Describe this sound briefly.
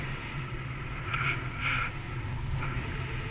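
Steady rush of wind over the camera microphone of a paraglider in flight.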